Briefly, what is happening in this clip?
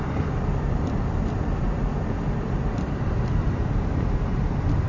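Steady in-cabin road noise of a car driving on snow-covered roads: engine and tyres on packed snow. It grows slightly louder as the car picks up speed after the turn.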